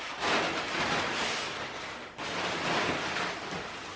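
A large sheet of Everbilt plastic house wrap rustling and crinkling as it is shaken out and spread across a concrete floor, in two long bouts with a brief pause a little past halfway.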